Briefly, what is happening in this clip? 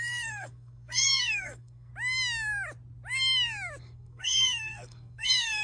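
Very young British shorthair kitten meowing over and over.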